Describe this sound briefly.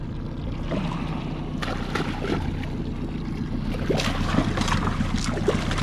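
Boat motor running steadily with a low hum.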